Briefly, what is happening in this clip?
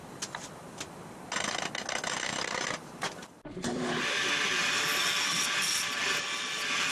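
Light clicks and tool handling.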